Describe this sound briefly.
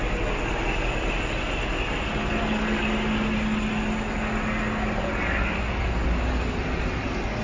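City street ambience.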